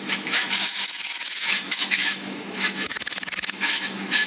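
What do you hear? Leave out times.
Thin sheet-metal channel-letter strip being handled and tack-welded on a laser welding machine: irregular metallic clicks and scrapes over the machine's steady low hum.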